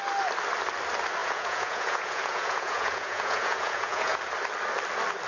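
Large crowd applauding steadily.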